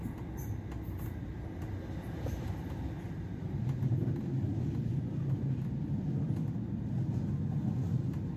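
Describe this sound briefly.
Heard from inside a Bombardier M5000 Manchester Metrolink tram in motion: a steady low rumble of the wheels on the rails.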